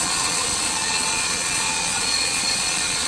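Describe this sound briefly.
A running WPC decking profile extrusion line.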